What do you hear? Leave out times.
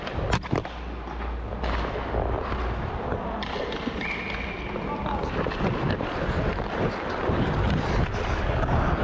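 Ice hockey practice on the rink: skate blades scraping and carving the ice, with sharp clacks of sticks and pucks at scattered moments and players' voices.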